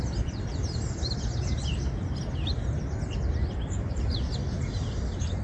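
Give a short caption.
Birds chirping: many short, high chirps scattered throughout, over a steady low rumble of outdoor background noise.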